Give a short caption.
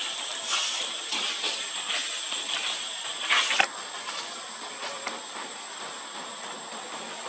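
A steady high-pitched insect drone: a constant hiss with a thin high whine over it. Brief rustles of dry leaves come and go.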